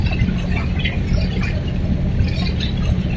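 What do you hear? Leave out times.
Harbour water lapping and splashing close by, in small irregular drips and slaps, over a steady low engine drone.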